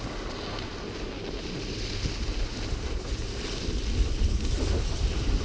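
Wind buffeting a moving skier's action-camera microphone, over the hiss of skis sliding on packed snow; the low rumble grows stronger about four seconds in.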